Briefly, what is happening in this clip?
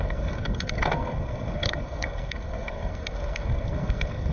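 Bicycle riding noise.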